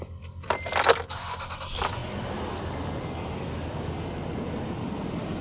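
Toyota Tundra being started with the key: a jangle of keys and clicks, then about a second and a half of starter cranking, after which the engine catches and settles into a steady idle.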